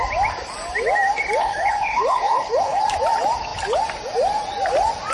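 Gibbon calling: a run of short rising whoops, about two or three a second, ending near the end in a longer, higher rising note.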